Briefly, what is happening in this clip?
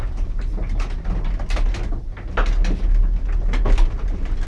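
Cap gearing of a running Dutch polder drainage windmill: the wooden-cogged brake wheel on the windshaft turning and meshing, a constant low rumble with a dense stream of small knocks and creaks. The gearing runs calmly and smoothly, its cogs well greased with lard.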